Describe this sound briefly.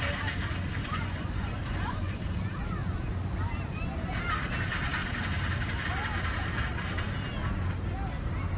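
Outdoor fairground ambience: scattered distant voices over a steady low rumble, with two stretches where a brighter rushing noise swells up.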